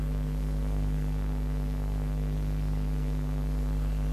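Steady electrical hum with a few fixed overtones over a constant hiss: background noise on the recording, with nothing else happening.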